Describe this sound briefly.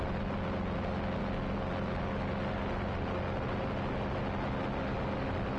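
Light aircraft's piston engine running steadily in flight, loud, with wind rushing over the microphone.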